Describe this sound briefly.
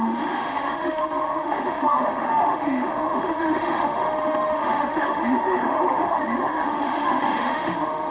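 Yaesu transceiver receiving CB skip on 27.025 MHz: several distant stations talking over one another, the voices garbled, with steady heterodyne whistles on top.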